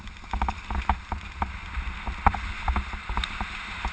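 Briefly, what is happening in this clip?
Mountain bike riding down a dirt trail: tyres rolling over dirt and leaves and the bike rattling over bumps, over a steady low rumble.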